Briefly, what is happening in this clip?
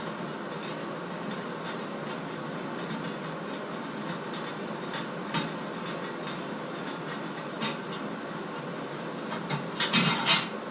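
Hand tools (screwdriver and pliers) clinking and scraping against the metal stem of a Delta shower valve: scattered single clicks.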